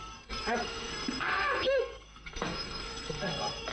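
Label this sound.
telephone bell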